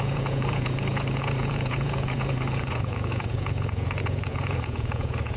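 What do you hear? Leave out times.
ATV engine running steadily while riding over a dirt trail, with frequent clicks and rattles.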